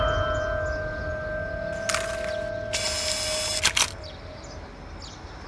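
A steady, high ringing tone in the film's soundtrack that slowly fades out about four and a half seconds in, with two short bursts of hiss-like noise near the middle and faint bird chirps.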